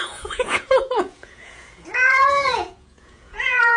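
Domestic cat meowing: two drawn-out meows, each rising and then falling in pitch, about two seconds in and near the end. A short burst of noisier sounds comes first, at the start.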